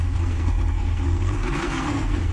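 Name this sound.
car engine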